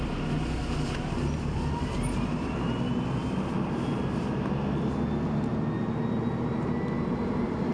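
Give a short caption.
Alexander ALX300 bus with a Voith automatic gearbox heard from inside the saloon: a steady engine drone under the gearbox's high, hoover-like whine. The whine falls in pitch as the bus slows.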